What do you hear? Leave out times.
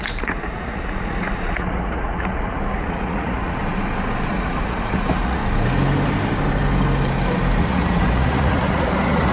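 Low vehicle engine rumble that grows steadily louder.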